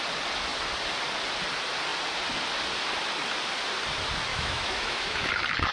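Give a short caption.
Fast mountain stream rushing over boulders in a steady roar of water.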